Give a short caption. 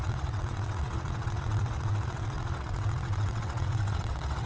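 Pro Modified drag cars' engines idling steadily on the starting line, a constant low rumble.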